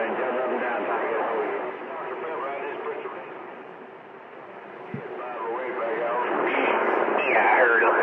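CB radio on channel 28 receiving men's voice transmissions through its speaker, the thin, narrow-band voices too garbled to make out. The signal fades down about halfway and comes back up stronger toward the end.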